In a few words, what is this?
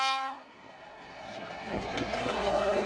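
freight train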